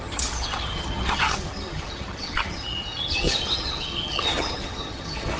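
Footsteps and rustling through leafy woodland undergrowth, with one sharp click about two and a half seconds in. A bird calls with short high notes in the middle.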